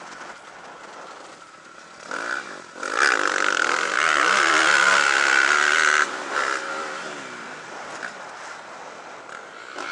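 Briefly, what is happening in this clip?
Motocross dirt bike engine, heard from on the bike, revving up and down as the rider throttles on and off and shifts through the gears.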